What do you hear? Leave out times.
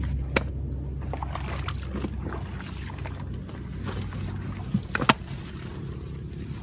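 Hands rustling through dry grass and scraping at the soil, with a few sharp clicks.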